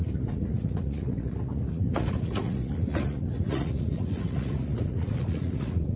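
Steady low rumble of wind on the microphone over open sea, with a few sharp clicks scattered through it.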